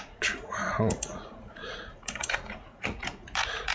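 Irregular, scattered clicks and taps from a computer keyboard and mouse as the Task Manager process list is worked through.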